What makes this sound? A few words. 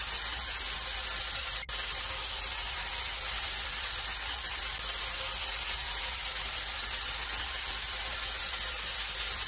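Lego motor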